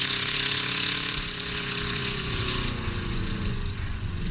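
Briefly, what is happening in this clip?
Race car's engine running hard, heard from inside the stripped cabin.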